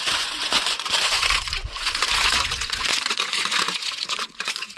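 Aluminium foil crinkling and crackling as it is folded and pressed down over the rim of a metal camp cup to cover it.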